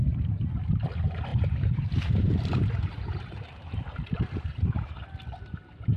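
Water sloshing and trickling as a person wades chest-deep through a water-lily pond, over a steady low rumble, with a louder surge about two seconds in.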